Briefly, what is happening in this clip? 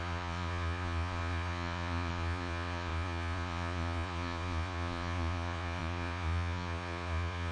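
Steady low mechanical hum under an even rushing hiss, the unbroken ventilation drone of a steam room.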